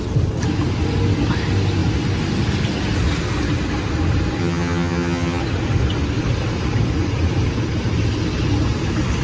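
A steady low rumble of open-air ambience, with no distinct events.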